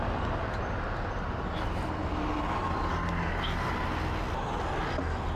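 Royal Enfield Interceptor 650's parallel-twin engine running on the move, mixed with steady wind and road noise, with a single sharp click near the end.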